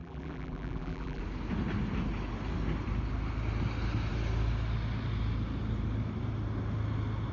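Low engine rumble of a motor vehicle out of sight, a steady deep hum that grows louder over the first few seconds and then holds.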